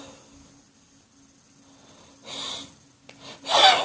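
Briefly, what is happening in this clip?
A person drawing two audible breaths.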